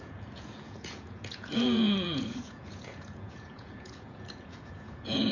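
People chewing mouthfuls of chilli potato, with small wet mouth clicks. About one and a half seconds in, a short vocal sound with a falling pitch; a voice starts speaking near the end.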